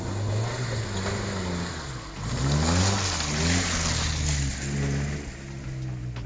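Off-road 4x4's engine revving hard as it drives through deep mud ruts and passes close by. The engine pitch climbs steeply about two and a half seconds in, and the sound is loudest as the vehicle goes past with its tyres spraying mud.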